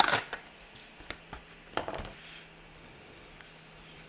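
Sheets of a pattern paper block being handled: a sharp paper snap and rustle at the start, then shorter rustles about one and two seconds in.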